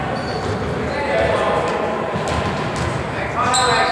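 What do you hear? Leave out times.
Indoor basketball game: a basketball bouncing on a hardwood court, with sneakers squeaking and players' voices echoing around a large sports hall.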